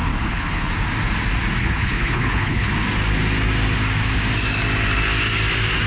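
Road traffic passing on a suburban street: cars driving by with a steady low rumble and tyre hiss. From about halfway through, a small motorcycle's engine drone comes in, with a louder rush of tyre noise near the end as vehicles pass close.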